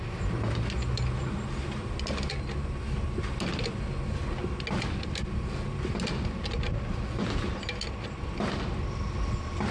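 Sharp metal clicks and clinks at irregular intervals as a screwdriver levers the differential carrier's bearing adjuster nut round against the crown wheel, over a steady low rumble.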